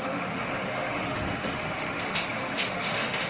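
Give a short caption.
New Holland T7200 tractor running under load as it drives a rock crusher breaking up stony ground: a loud, continuous machine noise.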